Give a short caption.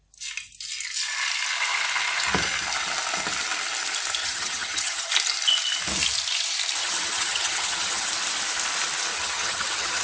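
Chicken liver and sliced onion sizzling steadily in hot oil in a frying pan.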